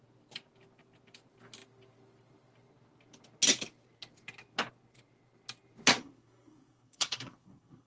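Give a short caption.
Light, irregular clicks and taps of small hand tools, a soldering iron and tweezers, against a circuit board.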